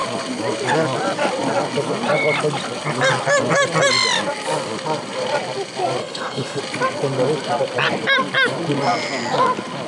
Rambouillet, France - An hour close to the birds on the Rondeau lake
During the winter period, waterfowl were hungry. Intrigued by their presence in large numbers on the waters of the Lake Le Rondeau, near the Rambouillet castle, I recorded their songs for an uninterrupted hour. Since they were hungry, they solicited all the walkers. We hear them a lot. The recording is quiet on this new year day and really provokes the sound of a lullaby.
We can hear : Mallard duck, Canada goose, Eurasian Coot, Domestic goose, Blackhead gull, Homo sapiens.